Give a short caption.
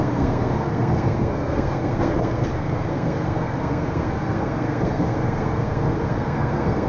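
Interior running noise of an Irish Rail 8300 class DART electric train under way: a steady rumble and hum with scattered clicks and knocks.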